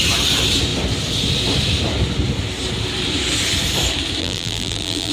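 Red Meitetsu electric commuter train rolling slowly along the platform, with steady rolling noise and hiss. A steady hum comes in near the end.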